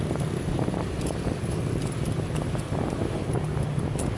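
Steady road-traffic rumble from cars and motorcycles close by, heard from a bicycle riding among them in the traffic, with frequent light clicks throughout.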